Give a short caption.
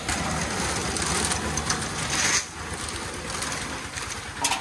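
The engine of a concrete mixer runs steadily while its drum turns, with shovels scraping and knocking into gravel and stones clattering into basins.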